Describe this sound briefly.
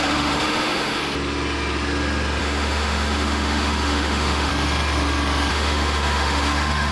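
Kubota B2601 compact tractor's three-cylinder diesel engine running steadily while its grapple bucket lifts and carries a heavy log.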